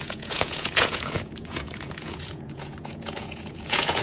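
Thin plastic packaging crinkling and crackling as it is pulled open by hand. There is a quieter stretch in the middle, and denser, louder rustling comes near the end.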